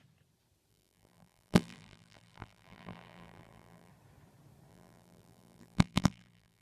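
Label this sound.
fireworks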